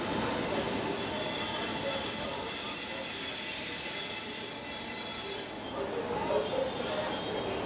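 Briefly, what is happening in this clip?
Diesel multiple unit running along a station platform.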